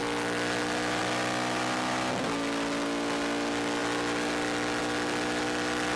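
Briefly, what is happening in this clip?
Ducati 1000DS air-cooled L-twin racing engine at full throttle, heard from onboard the bike, rising in pitch through the gears with a sharp drop at each of several upshifts.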